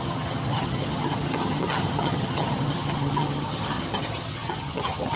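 Metal chopsticks clicking and scraping against a large flat steel frying pan as noodles and bean sprouts are stir-fried, irregular metallic ticks over a faint steady sizzle.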